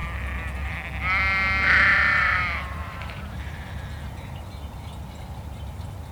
[Hi-MD-recorder Sony MZ-NH900, Beyerdynamic MCE 82]